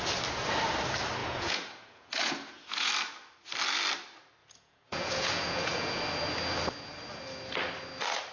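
Flat-pack furniture panels being handled on a foam sheet: short rustles and a few sharp knocks and taps. A steady low hum runs in some stretches and cuts off and returns abruptly.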